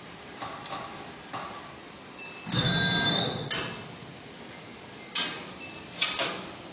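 All-electric servo press brake making a bend stroke about three seconds in: a low rumble with a high whine that swells and fades. Around it are sharp clicks and knocks as the steel channel is handled against the tooling.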